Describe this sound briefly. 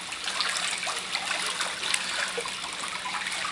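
Pool water splashing and sloshing as a person swims through it.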